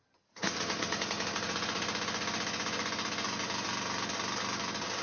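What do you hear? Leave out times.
Poulan Pro 40cc two-stroke chainsaw engine being pull-started on choke: a quick string of pulls on the recoil starter.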